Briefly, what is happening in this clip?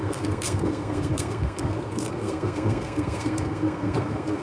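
Dry papery onion skins crackling and tearing as an onion is peeled with a knife.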